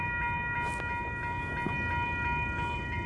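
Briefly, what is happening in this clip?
Level crossing warning bell ringing rapidly and steadily while an Auckland AM class electric train approaches.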